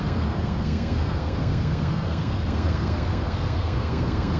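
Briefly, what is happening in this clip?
Heavy wind blast on the microphone from a Bajaj Pulsar NS200 ridden at high speed, with the bike's single-cylinder engine droning steadily underneath.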